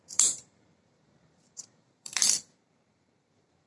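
Steel scissors snipping through a bundle of yarn twice, about two seconds apart, trimming the ends of a woollen flower, with a faint click between the cuts.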